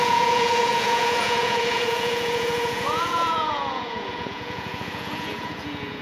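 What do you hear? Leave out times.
Electric multiple-unit local train pulling away and running past close by: a steady electric whine that creeps slowly up in pitch as it gathers speed, over the rumble of wheels on rail.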